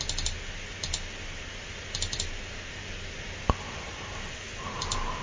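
Computer mouse clicks, faint, in four short runs of two to four quick clicks. A single louder knock comes a little before three and a half seconds in.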